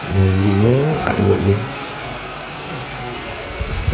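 A man's low, drawn-out wordless exclamation, rising in pitch over about a second and a half, followed by quiet room tone.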